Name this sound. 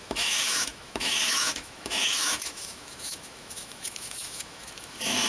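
sandpaper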